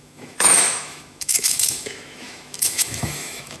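50p coins clinking against each other as they are handled: a sharp ringing clink about half a second in, then a few lighter clicks around one and a half and nearly three seconds in.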